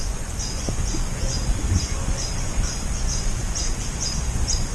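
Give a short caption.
Outdoor background noise with a low rumble, over which a small animal chirps steadily.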